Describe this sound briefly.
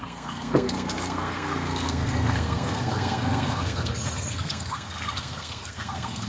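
Water trickling and splashing around plastic basins on a wet floor, with scattered knocks.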